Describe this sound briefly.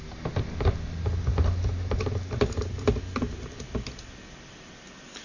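Irregular small clicks and knocks of a screwdriver turning out the screws in the plastic case of a Turnigy TGY-i6 RC transmitter, the case shifting and tapping on the desk.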